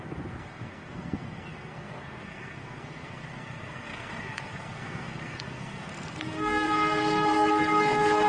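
Diesel locomotive hauling a passenger train approaches with a steady engine rumble; near the end its chord horn sounds and holds, growing louder as the train nears.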